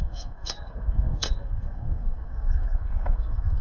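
Wind buffeting the camera's microphone, an uneven low rumble. Sharp clicks cut through it three times in the first second and a half, about three quarters of a second apart, and once more a little past three seconds.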